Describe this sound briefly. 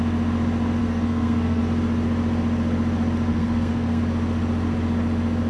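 Steady low mechanical hum, like an engine idling, with a constant tone above it; it holds an even level and does not change.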